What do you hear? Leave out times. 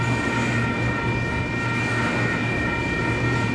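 Double-stack container freight cars rolling past at a grade crossing: a steady rumble and clatter of steel wheels on rail.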